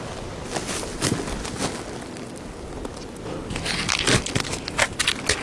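Rustling and crinkling of tarp fabric and paracord being handled while a guyline is tied to the tarp's loop. The rustles are sparse at first and grow into a louder, busier run of crinkles and snaps about three and a half seconds in.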